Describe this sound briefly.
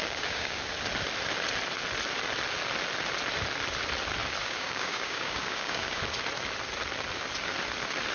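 Heavy rain falling steadily, with many small close drop hits through a constant hiss.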